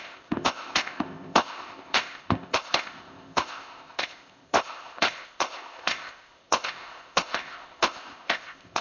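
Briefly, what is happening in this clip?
Fireworks going off.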